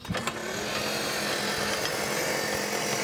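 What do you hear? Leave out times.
Home-built tracked robot driven by windshield wiper motors rolling over dirt, its steel roller-chain tracks clattering under a steady motor hum.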